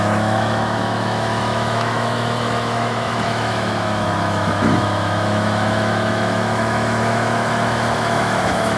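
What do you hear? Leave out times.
Timberjack 208D skidder's diesel engine running as the machine drives closer, growing louder as it nears.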